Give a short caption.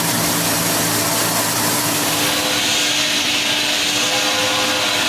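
Tormach 770 CNC mill spindle running with a steady whine while a small cutter machines a hole in the top of an aluminum block under a hissing coolant spray.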